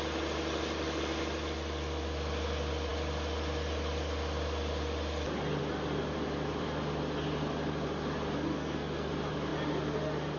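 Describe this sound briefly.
EMD GT46PAC (WDP4D) diesel-electric locomotive's two-stroke diesel engine running at the platform with a loud, deep, steady throb.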